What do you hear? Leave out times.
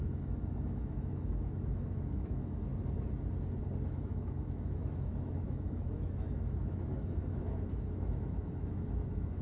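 A train running steadily, heard from inside its front cab: a continuous low drone with rumble from the wheels on the rails.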